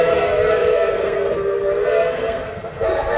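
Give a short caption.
Steam locomotive's chime whistle blowing two long blasts, several notes sounding at once, with a short break between them.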